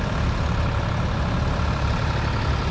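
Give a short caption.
1970 Ford 3000's 2.9-litre three-cylinder diesel engine running steadily, with a deep, even engine note throughout.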